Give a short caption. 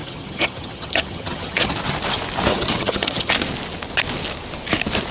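Close rustling of grass and dry stems with scattered small crackles and clicks, as a birch bolete mushroom is handled and cut with a knife at ground level.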